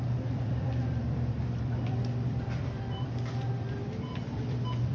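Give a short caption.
Steady low hum of supermarket refrigeration and ventilation in a frozen-food aisle, with faint scattered short tones above it from the store.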